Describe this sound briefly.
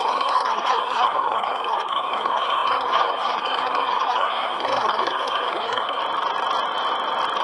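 Helicopter running close by, a loud, steady engine-and-rotor drone with a high whine over it.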